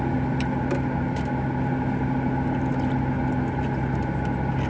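Steady low hum of a car idling, heard from inside the cabin, with a few faint clicks in the first second or so.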